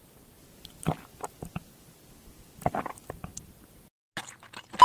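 A few quiet sips through a drinking straw from a glass drink, heard as small clusters of short wet clicks. Near the end a loud, steady pure-tone beep starts.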